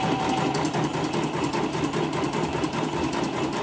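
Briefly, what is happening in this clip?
CNY computerized embroidery machine stitching a test design, needle running in a fast, even rhythm.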